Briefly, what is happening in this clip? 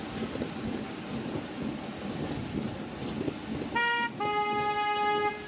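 Steady rumble and clatter of a miniature railway train running on its track, heard from a seat on board.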